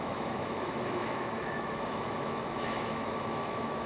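Trumpf flatbed laser cutting machine cutting sheet metal: a steady hiss of the cutting process and running machine, with a faint steady high tone.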